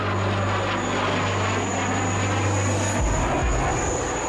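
F-16 fighter jet flying past, its engine a steady rushing noise with a thin, steady high whine.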